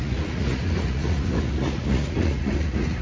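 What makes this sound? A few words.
freight train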